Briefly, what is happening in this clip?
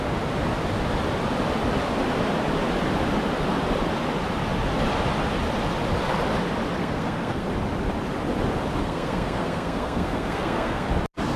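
Small sea waves washing on a sandy beach, a steady surf wash, with wind rumbling on the microphone.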